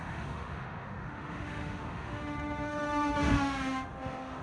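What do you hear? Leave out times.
Highway traffic passing, tyre and engine noise of cars and semi trucks.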